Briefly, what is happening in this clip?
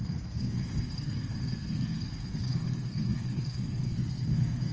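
Tractor engine running steadily at a low rumble.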